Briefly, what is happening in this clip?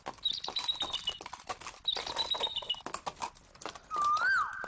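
A horse's hooves clopping unevenly at a walk on a dirt track, with the horse whinnying a few times.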